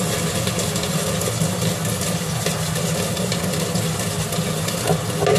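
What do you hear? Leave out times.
Pieces of bell pepper, eggplant and fish sizzling in a frying pan, the sizzle swelling and fading.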